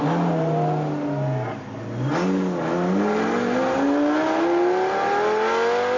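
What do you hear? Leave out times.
Lamborghini supercar engines revving, the pitch rising and falling.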